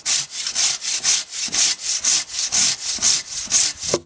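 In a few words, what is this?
hand saw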